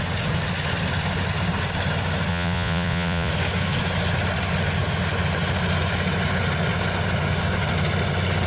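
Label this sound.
combine harvester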